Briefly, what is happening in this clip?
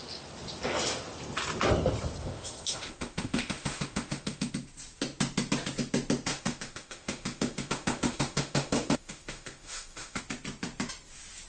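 Water splashing and dripping onto the soil of a freshly repotted bonsai, as irregular spattering ticks.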